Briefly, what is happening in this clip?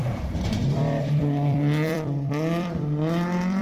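Rally cars at full throttle on a gravel special stage, the engine note climbing and dropping again and again with gear changes and lifts as each car passes.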